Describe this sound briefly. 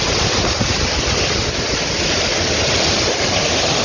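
Wind blowing outdoors, buffeting the microphone in uneven low rumbles over a steady rushing noise.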